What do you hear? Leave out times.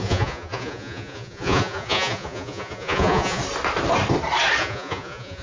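Boxing gloves landing punches and blocks in sparring: sharp, irregular thuds.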